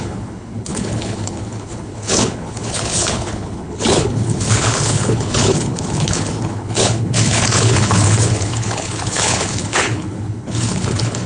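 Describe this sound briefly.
Foam-bead slime (floam) being pressed, folded and stretched by hand, giving a soft, irregular crackling and crunching with scattered sharp pops as the beads and the stretching slime give way.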